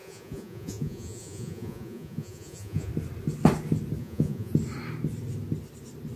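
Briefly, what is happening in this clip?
Marker pen writing on a whiteboard: faint, quick taps and squeaky scratches of the pen strokes.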